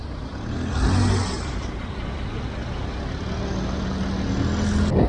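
A motor vehicle's engine running with a steady low hum. A short hiss comes about half a second in.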